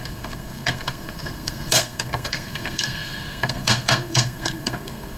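Hard plastic clicks and taps from the Hasegawa 1/450 Akagi kit's hull halves as they are pressed and snapped together by hand: about six sharp clicks, the loudest about two seconds in and a quick run of three near four seconds.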